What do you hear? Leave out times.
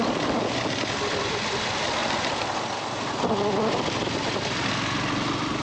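Motorcycle engine running under way, with steady wind rushing over the microphone.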